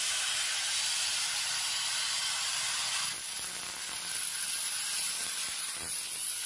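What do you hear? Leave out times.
Handheld electric angle grinder with its disc against steel rebar, giving a steady hissing grind with a thin high whine.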